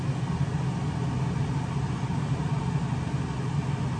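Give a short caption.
A steady low machine hum that holds level and pitch throughout, with no distinct events.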